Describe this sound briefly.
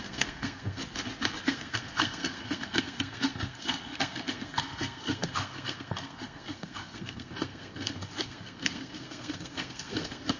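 Close-up crunching and chewing of mouthfuls of crushed coloured ice: a dense, continuous crackle of ice breaking between the teeth.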